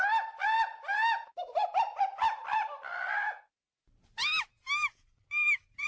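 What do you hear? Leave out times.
Several short animal-call clips edited together.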